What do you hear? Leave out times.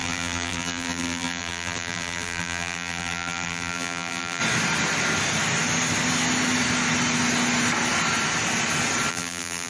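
Flextech SEW-2010 CNC glass edge grinding and polishing machine running, a steady mechanical whir and hiss as it works a glass panel held on suction cups.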